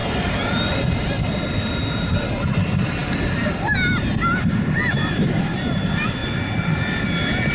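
RC model floatplane's motor and propeller droning steadily overhead, its pitch shifting slightly as it passes. A few honking calls, like geese, come about halfway through.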